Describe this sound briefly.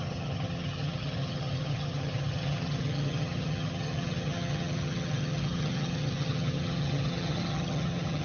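John Deere farm-stock pulling tractor's engine working flat out under load as it drags a weight-transfer sled, running at a steady pitch.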